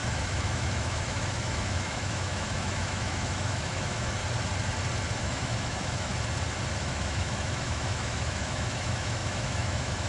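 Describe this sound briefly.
2000 Ford F-150's 4.2-litre V6 idling steadily, its PCV vacuum hose leaks repaired, now running much better and smoother.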